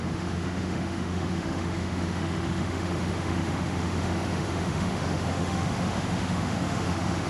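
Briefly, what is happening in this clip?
Kubota DC-105X rice combine harvester running while harvesting: a steady diesel engine hum over the rush of its machinery.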